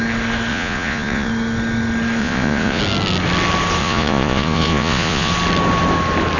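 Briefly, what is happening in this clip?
ParkZone Radian electric glider's brushless motor and propeller, with wind rushing over the microphone.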